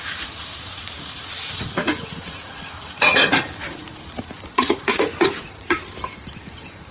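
Butter sizzling in a steady hiss as it is rubbed across the hot griddle top, then a metal spoon clinking and scraping in a stainless-steel bowl of pancake batter, with a few sharp clinks about three seconds in and a quick run of them around six seconds.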